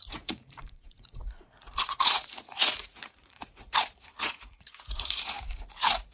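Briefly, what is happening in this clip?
Crispy Kyochon Salsal fried chicken being bitten and chewed close to the microphone.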